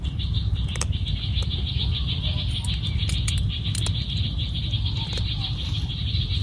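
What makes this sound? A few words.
insects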